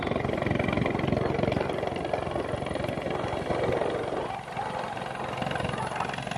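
Helicopter flying low overhead, its rotor chopping in a rapid steady beat. The sound drops a little about four and a half seconds in.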